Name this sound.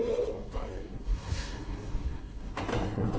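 human voice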